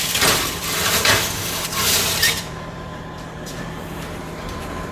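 Foil-lined baking pan being slid onto a metal oven rack: a few knocks and scrapes of metal in the first second and a half, then a steady low hum.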